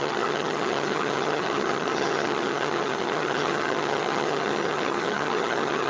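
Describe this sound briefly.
A locomotive's engine running steadily at idle close by, an unchanging low drone with no rise or fall, and a few faint clicks over it.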